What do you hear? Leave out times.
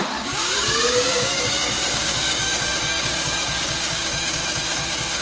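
Genmax GM9000iED inverter generator being electric-started.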